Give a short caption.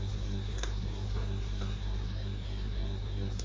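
Steady electrical hum with a faint high whine on the recording line, with a few faint clicks scattered through it.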